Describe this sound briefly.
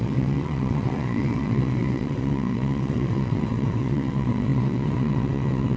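Onboard sound of a JR 281 series Haruka limited express train running and gathering speed. Early on, a set of electric motor whine tones climbs in steps.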